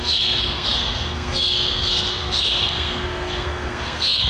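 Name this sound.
bird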